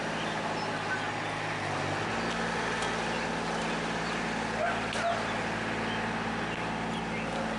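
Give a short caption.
A steady low engine hum, like a motor idling.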